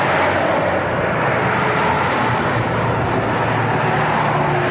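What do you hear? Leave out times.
Road traffic: cars driving past on a multi-lane road, a steady mix of engine and tyre noise.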